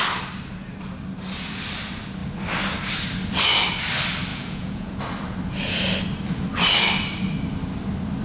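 A man breathing hard with effort during dumbbell bench press reps: about six sharp, noisy puffs of breath, one every one to three seconds, over a steady low hum.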